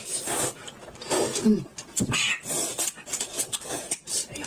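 A person slurping Chongqing noodles from a bowl in a series of noisy pulls, with chewing between them.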